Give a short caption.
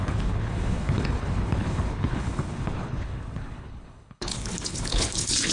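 A basketball bouncing on a hard court.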